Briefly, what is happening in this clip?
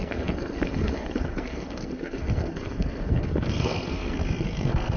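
Mountain bike rolling fast down a rough dirt singletrack: tyre noise on dirt and stones under a steady rush.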